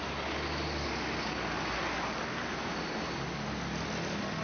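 City street traffic: motor vehicles running past with engine rumble and road noise, the low rumble strongest in the first second or two.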